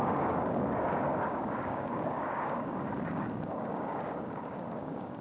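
Douglas A-4 Skyhawk jet's engine roar, a rushing noise that fades steadily away as the aircraft comes to rest in the nylon crash barricade.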